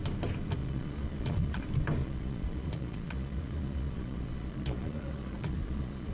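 Scattered, irregular clicks of a computer mouse and keyboard, with two duller, louder knocks about one and a half seconds in, over a steady low hum.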